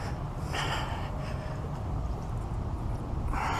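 A man breathing, with two audible breaths about half a second in and near the end, over a low steady rumble.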